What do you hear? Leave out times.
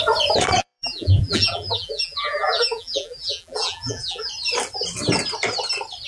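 Chickens clucking faintly, with many short calls throughout.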